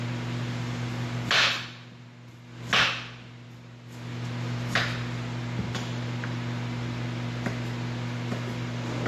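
Two sharp, loud knocks about a second and a half apart, then a few light, irregular knife taps on the counter as ginger root is cut, over a steady low hum.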